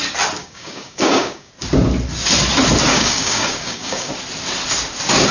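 Rustling and handling noises as packaging and a fabric dust bag are pulled out of a cardboard box, with a sharp knock about a second in and a louder brief rustle near the end.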